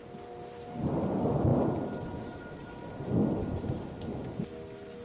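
Steady rain falling with thunder rumbling: one roll swells about a second in and peaks soon after, and a second, weaker roll follows around three seconds in before fading.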